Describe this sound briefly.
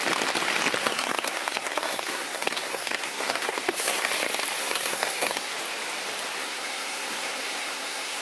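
Rain falling, a dense pattering of drops.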